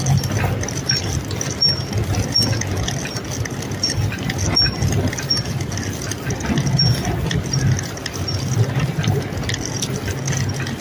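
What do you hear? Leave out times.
Bicycle being ridden over an uneven surface: an irregular rumble and rattling from the tyres and frame.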